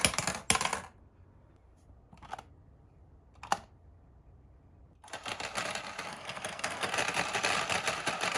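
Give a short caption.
Light plastic clicks and taps as toy mini washing machines are handled and set in place.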